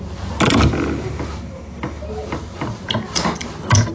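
Lego minifigures and bricks being handled: one sharp plastic click about two-thirds of a second in, then a scatter of lighter clicks and taps near the end.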